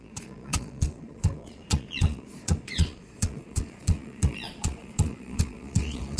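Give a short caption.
Stone pestle (nora) pounding peeled garlic cloves on a stone grinding slab (shil).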